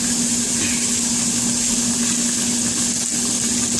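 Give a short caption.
Kitchen tap running a steady stream into a stainless steel pan of crawfish in water, a continuous splashing hiss as the crawfish are rinsed clean, with a low steady hum underneath.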